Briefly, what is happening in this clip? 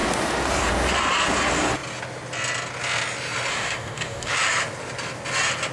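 Jeep Wrangler JK crawling over trail rock: a low engine rumble heard from inside the cab, with two louder creaking, rubbing bursts.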